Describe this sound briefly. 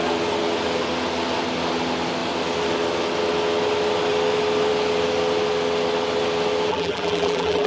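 Steady drone inside the cabin of a light single-engine airplane: engine and propeller noise mixed with airflow, with the engine throttled back for power-off stall practice. A few steady humming tones sit in the drone.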